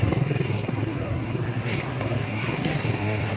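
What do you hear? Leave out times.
An engine running steadily, a low even drone that slowly fades, with a few faint clicks and rustles of stiff insulating paper being handled.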